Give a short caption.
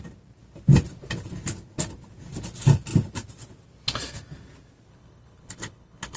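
Light clicks, taps and small rattles of hands handling small parts on a plastic 3D-printer extruder as a washer goes onto the hobbed bolt.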